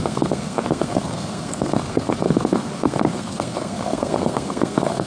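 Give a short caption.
Steady rain, with dense, irregular drops ticking sharply on hard surfaces close by.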